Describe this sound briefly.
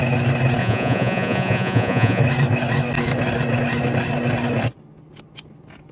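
Electric stand mixer running, with its motor humming steadily as the beater works through stiff dough.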